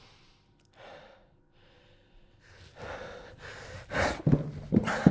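A man breathing hard in a series of noisy gasps, faint at first and growing louder about two and a half seconds in, with a few short voiced groans near the end.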